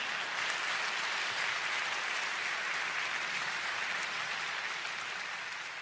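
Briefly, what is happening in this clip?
Audience applause in a concert hall.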